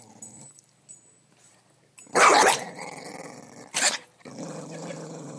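A dog growling, falling quiet for a moment, then barking twice, sharply and loudly, about two and a half seconds in and a second and a half later, and growling again afterwards.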